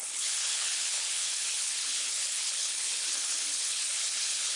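Sliced onions dropped into hot oil in a kadai, setting off a loud, steady sizzle and hiss that starts suddenly as they hit the oil.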